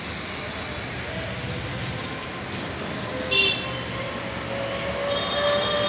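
Steady street traffic noise. There is a brief sharp sound with a high tone about three and a half seconds in, and a faint steady high-pitched tone from about four and a half seconds in.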